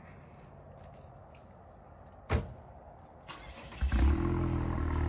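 A single sharp thump about two and a half seconds in, then the Vanderhall Carmel's engine cranks on the starter for about half a second, catches with a brief rise and settles into a steady idle.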